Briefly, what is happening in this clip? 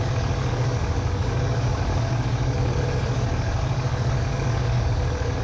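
Steyr 964 Turbo tractor's diesel engine running steadily under load while it pulls and drives a JF-Stoll twin-rotor hay rake.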